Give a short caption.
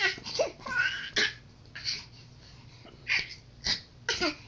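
A nine-month-old baby vocalising in short, high squeals and laughing babble.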